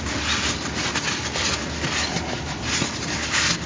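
A shop towel rubbing and rustling in short irregular strokes, wiping around the oil pan's drain plug.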